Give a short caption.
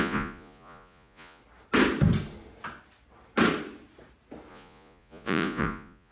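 A tennis ball bouncing on a concrete floor, each impact sharp and echoing in a bare garage.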